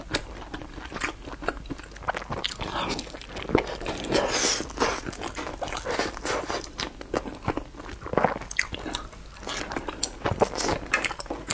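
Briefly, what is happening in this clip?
Close-miked eating sounds: chewing and biting, with many short sharp clicks, smacks and crunches.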